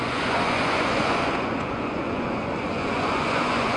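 Dozens of small fountain jets spraying up and splashing back into a shallow pool: a steady rush of falling water.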